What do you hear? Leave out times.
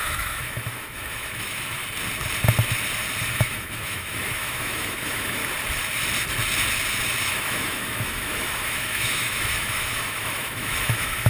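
Skis hissing and scraping over snow on a downhill run, the rushing swelling and fading with each turn. Wind buffets the camera microphone, adding an uneven low rumble with frequent sudden thumps.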